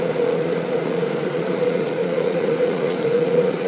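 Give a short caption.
Bridgeport milling machine running a fly cutter with a single high-speed-steel bit.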